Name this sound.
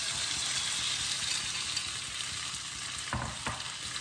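frying food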